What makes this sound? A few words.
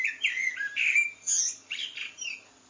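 songbird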